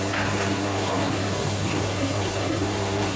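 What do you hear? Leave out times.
Covered aluminium wok of pumpkin and long beans cooking over a gas burner: a steady hiss with a low hum underneath, and a few faint crackles from the food under the lid.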